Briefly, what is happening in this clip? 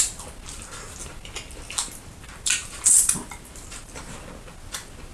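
Close-up eating sounds: wet chewing and lip-smacking of a mouthful of chicken biryani eaten by hand, with soft scrapes of fingers gathering rice on a banana leaf. Scattered small clicks, with a few louder ones.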